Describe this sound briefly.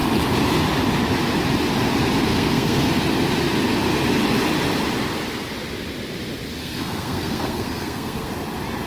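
Sea waves breaking and washing up the beach.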